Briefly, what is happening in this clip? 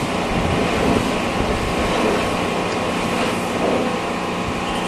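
A steady machine hum holding several tones.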